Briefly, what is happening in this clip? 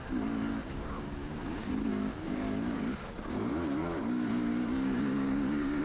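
Husqvarna TE 250i two-stroke enduro motorcycle engine under way, its revs rising and falling again and again as the throttle is opened and shut.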